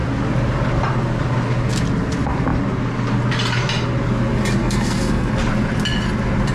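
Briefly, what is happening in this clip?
Metal cookware and utensils clinking, knocking and scraping during short-order cooking, over a steady low hum of kitchen equipment.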